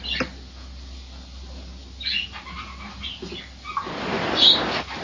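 Soft rustling and small handling noises as a hamster is hand-fed from a syringe in a bin of wood-shaving bedding, with a few short high chirps. A louder rustle comes about three and a half seconds in.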